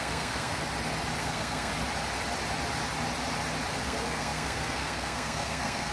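Chicken livers sizzling and bubbling in sauce in a wok, a steady even hiss.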